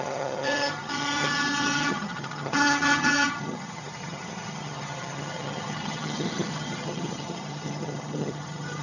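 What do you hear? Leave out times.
Big-rig air horns blasting as semi trucks drive past, with the diesel engines running between blasts. Five loud chord blasts come in quick succession.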